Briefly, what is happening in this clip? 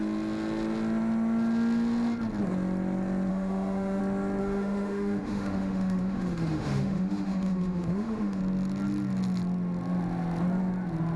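Renault Clio 172's 2.0-litre four-cylinder engine heard from inside the cabin, pulling hard on track.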